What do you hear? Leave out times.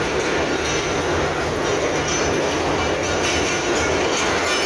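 Steady low diesel hum from a standing passenger train, with a few short clatters and knocks over it.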